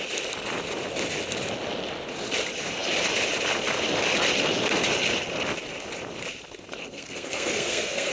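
Skis hissing and scraping over snow during a fast descent, mixed with wind rushing over the microphone; the rush swells and eases, dipping briefly about six and a half seconds in.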